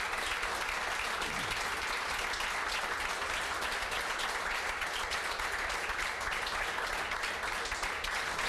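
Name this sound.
applause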